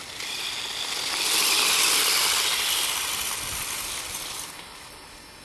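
Radio-controlled electric motorcycle running across rough grass: a rushing noise that swells about one and a half seconds in, then fades as the bike pulls away.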